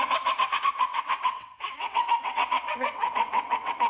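Staffordshire bull terrier screaming in excitement: a rapid, pulsing run of yelping squeals, about seven a second, that breaks off briefly just under two seconds in and starts again.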